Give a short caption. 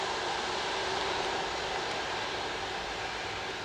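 VR InterCity passenger train hauled by an Sr2 electric locomotive passing at speed.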